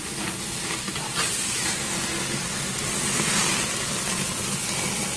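Burgers and sausages sizzling on a grill over flaring flames, a steady sizzle with a few faint crackles as the fat burns and the meat chars.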